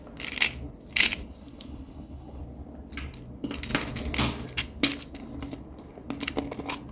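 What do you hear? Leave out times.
Small pink balls poured from a plastic container onto a tray of slime and gel balls.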